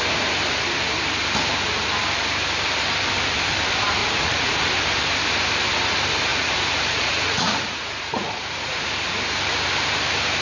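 Steady murmur of a watching crowd, with two sharp slaps of a volleyball being struck, about seven and a half seconds in and again just before the end.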